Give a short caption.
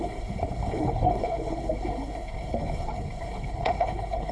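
Muffled underwater water movement with slow swelling surges over a steady low rumble and hum, broken by a few sharp clicks.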